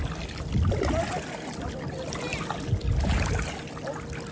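Water lapping against a stand-up paddleboard on a lake, with uneven low rumbling surges of wind on the microphone, strongest about a second in and again past the middle.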